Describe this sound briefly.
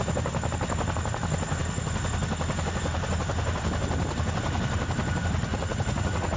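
CH-47 Chinook tandem-rotor, twin-turbine helicopter hovering low overhead: a steady, rapid rotor chop with a high whine over it.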